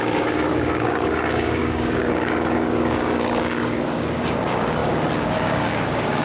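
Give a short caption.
A de Havilland Chipmunk's piston engine and propeller in a low flyby, a steady drone whose pitch shifts a few times as the plane passes.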